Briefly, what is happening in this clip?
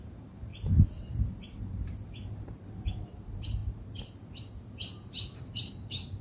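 Rainbow lorikeets calling while they feed.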